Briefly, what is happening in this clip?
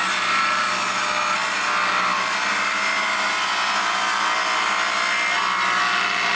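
A power saw rips a long timber slab lengthwise with a steady sawing noise.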